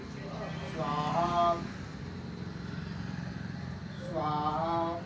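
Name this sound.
chanting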